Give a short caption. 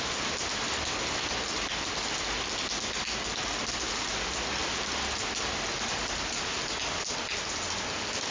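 Steady rain with frequent sharp drops splashing close by on a wet surface.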